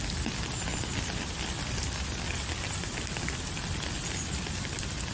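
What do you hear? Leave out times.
Steady rain falling on a puddle and wet ground, an even hiss with scattered sharp drop ticks.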